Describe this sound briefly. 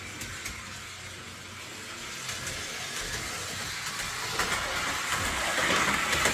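O-27 toy electric steam locomotive running on its track under conventional transformer power: a steady motor whir and wheel rumble that swells and fades as it circles. It is running smoothly, freshly cleaned and lubricated.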